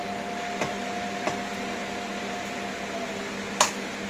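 Plastic clicks as the external ink tank unit of an Epson L565 ink-tank printer is handled and pressed against the printer's side: two light clicks, then a sharp click near the end. A steady hum runs underneath.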